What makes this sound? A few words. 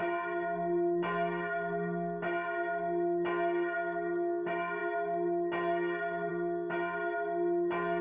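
church bell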